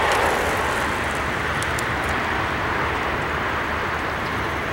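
Twin-engine regional jet, taken for an Embraer 170, climbing out after takeoff: a steady rush of jet engine noise that slowly fades as it departs.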